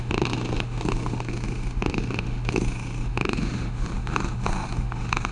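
Domestic cat purring steadily close to the microphone, with irregular wet licking clicks as it grooms its paw.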